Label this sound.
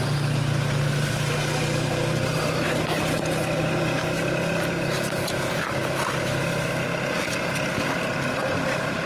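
engine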